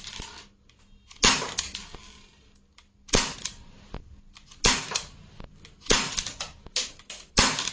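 Umarex Beretta 92FS CO2 pellet pistol firing .177 pellets, five sharp shots about a second and a half apart, each with a short decaying tail, as the double-action trigger is pulled for each shot.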